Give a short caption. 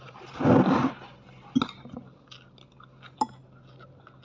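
Close-up eating sounds: chewing and mouth noises, with a spoon and fork clicking and scraping on a plate of rice.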